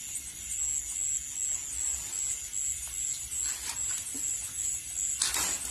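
Crickets chirping in a steady, high, pulsing trill, with a brief rustling swish about five seconds in.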